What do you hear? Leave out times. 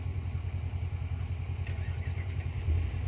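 A vehicle engine idling nearby: a steady low rumble that runs unchanged.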